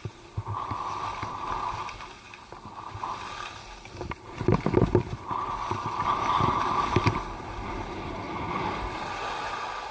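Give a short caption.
Skis sliding through soft, chopped-up snow, a swishing hiss that comes and goes with each turn. Several sharp knocks break through it, about five over the run.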